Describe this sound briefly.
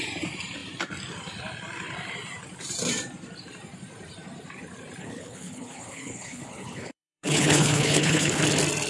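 Roadside street noise with an engine running steadily.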